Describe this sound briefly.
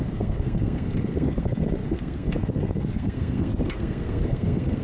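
Wind buffeting the microphone of a phone on the handlebar of a moving bicycle: a steady low rumble, broken by scattered sharp ticks and rattles.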